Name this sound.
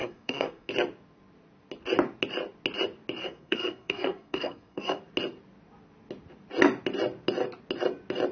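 magnesium rod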